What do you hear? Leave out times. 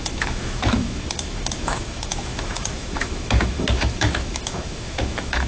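Typing on a computer keyboard: rapid, irregular key clicks in quick runs with short pauses between them.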